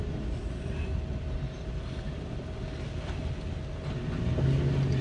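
Toyota 1UZ-FE V8 engine of a swapped 1965 Ford Zephyr running as the car moves off, heard from inside the cabin as a steady low rumble. It grows louder about four and a half seconds in as the engine pulls.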